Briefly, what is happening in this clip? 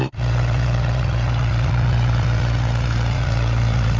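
Tractor diesel engine revving up, its pitch rising.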